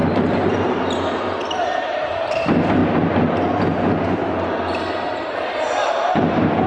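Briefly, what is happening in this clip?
Basketball arena during a game: the ball bouncing on the hardwood court among crowd voices in a large hall.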